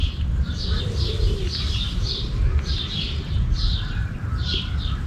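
A bird chirping repeatedly, short high chirps about two a second, heard faintly over a low steady background rumble.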